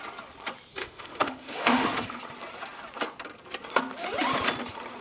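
Recoil starter of a Craftsman push mower's engine pulled twice, about two seconds apart, the cord whirring out and spinning the engine over. The pulls are a compression test: the resistance at top dead center is judged a little low but enough to run.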